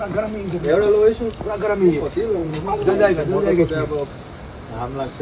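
Night insects chirring steadily, with soft voices that come and go over them.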